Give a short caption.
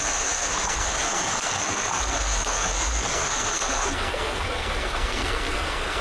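Shallow rocky stream flowing steadily.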